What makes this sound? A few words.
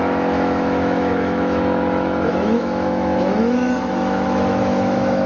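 car engine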